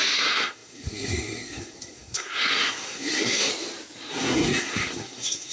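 Small dog's wheezy, snorting breaths, repeating roughly once a second, as he snuffles close to the floor.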